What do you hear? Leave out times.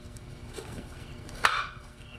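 Plastic vent caps of a flooded lead-acid car battery being snapped back into the cell openings.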